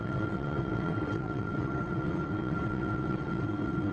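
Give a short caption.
Airliner engines and airflow heard inside the cabin while the jet taxis: a steady, loud hum with a constant high whine running over it.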